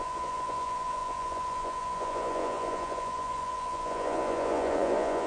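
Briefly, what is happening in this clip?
President Walker CB radio's receiver audio during a sensitivity test: a steady test tone over a background of receiver hiss, with the received signal near the 12 dB SINAD point.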